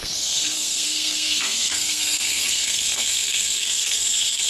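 Eggplant slices sizzling steadily as they fry in hot oil in a steel wok. A spatula scrapes and knocks in the pan a few times.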